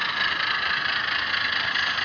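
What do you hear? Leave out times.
Alco HH660 diesel engine sound from an ESU LokSound 5 sound decoder, played through a model locomotive's small speaker as the engine runs under load. It eases off slightly.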